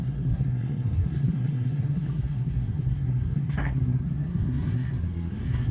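A steady, even low hum from an idling engine.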